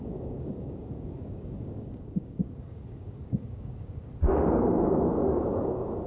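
Fireworks: a low rumble with a few small pops, then one loud boom about four and a half seconds in that rumbles away over the next two seconds.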